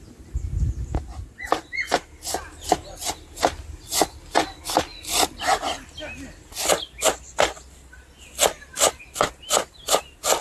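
Large wide-bladed knife chopping fresh green herbs on a wooden cutting board: a run of sharp, irregular knocks of the blade on the wood, about two or three a second, starting about one and a half seconds in.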